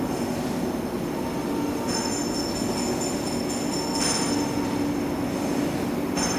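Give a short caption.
Steel tube-drawing line running.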